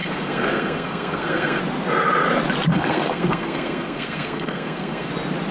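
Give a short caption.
A person breathing hard close to the microphone, with several loud breaths and sniffs over a steady rush of creek water.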